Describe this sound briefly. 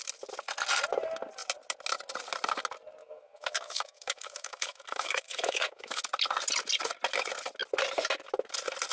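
Cardboard box and plastic packaging being opened and unpacked: rustling, tearing and squeaking in many short, sharp sounds.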